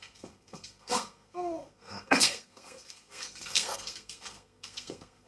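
Young baby laughing in a string of short, breathy panting bursts, with a brief squealing coo about one and a half seconds in.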